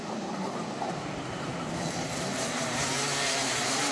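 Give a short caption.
Several Rotax DD2 125cc two-stroke racing kart engines running at race speed as a pack goes through the corners, their pitch wavering.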